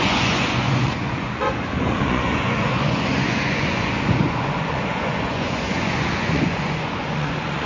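Road traffic: cars passing close by at speed, a steady rush of tyre and engine noise, loudest at the start as one car goes by. One short beep sounds about one and a half seconds in.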